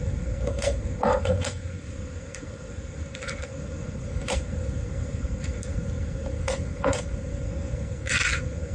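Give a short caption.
Irregular small clicks and ticks of metal tweezers picking plastic Perler beads out of a plastic bead organizer and setting them onto a pegboard, a dozen or so spread over the time, a few louder and slightly longer than the rest.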